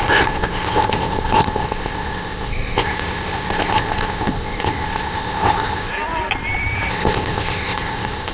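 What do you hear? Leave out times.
Wind buffeting the microphone of a selfie-stick camera during a tandem paraglider takeoff.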